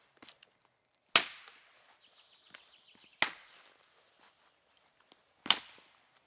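Firewood being chopped with an axe: three hard strikes into wood about two seconds apart, with a few lighter knocks between them.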